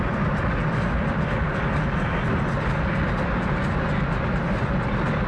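Loud, steady rush of engine, wind and tyre noise inside the cabin of a Mercedes G500 at high speed, around 200 km/h.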